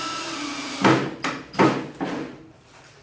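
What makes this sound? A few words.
drill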